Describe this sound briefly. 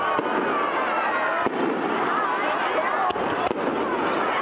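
Aerial fireworks bursting overhead with scattered bangs and crackles, under the continuous talking and calling of a crowd of onlookers.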